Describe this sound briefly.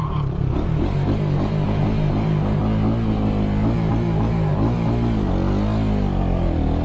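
Brand-new Missile 250cc timing-chain motorcycle engine heard from on board while riding.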